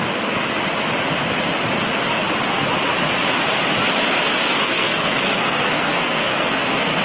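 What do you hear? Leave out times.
Sea surf breaking on a sandy beach.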